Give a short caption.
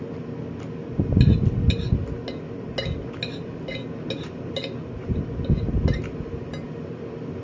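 Metal fork clicking and scraping against a ceramic plate while picking up salad.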